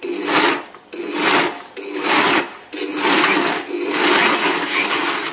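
Blendtec blender pulsing, its motor running in short bursts about once a second, the later bursts longer, as it chops raw prawns, green onion and ginger into a paste.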